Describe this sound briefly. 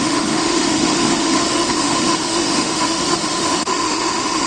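Milling machine running steadily.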